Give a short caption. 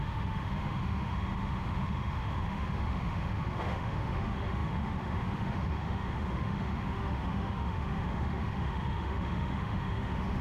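223 series 3000 subseries electric train running along the line: a steady rumble of wheels on rail under the faint whine of its Hitachi third-generation IGBT inverter and traction motors, the whine drifting slowly in pitch.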